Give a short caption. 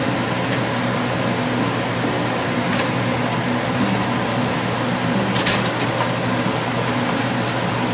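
A utensil stirring a thick tomato and seafood sauce in a metal wok, giving a few sharp clicks against the pan.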